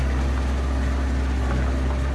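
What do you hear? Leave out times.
Dump truck engine running steadily, a continuous low hum with no revving.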